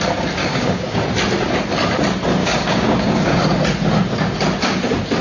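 Gloved fingers rubbing and smearing oil paint across a ceramic tile: a continuous scratchy rubbing made of many short strokes.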